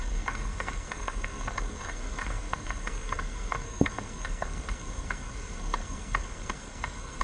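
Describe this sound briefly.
Running shoes striking a paved path as a pack of runners passes close by.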